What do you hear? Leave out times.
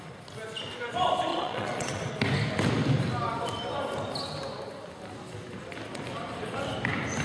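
Indoor futsal play in a large hall: players shouting to each other while the ball is kicked and thuds on the wooden floor, all with the hall's echo.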